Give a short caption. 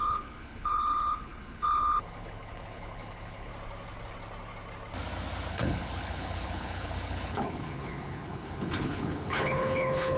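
Livestock truck's engine running, its pitch climbing and shifting as the truck comes up the lane.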